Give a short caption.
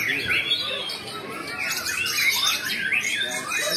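Several caged white-rumped shamas (murai batu) singing at once in competition: a dense, unbroken tangle of overlapping fast whistles, rising and falling notes and harsh chattering calls.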